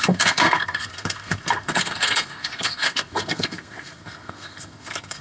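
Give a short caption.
Irregular clicks, taps and light rattles of plastic and metal plumbing pipe and fittings being handled and fitted together.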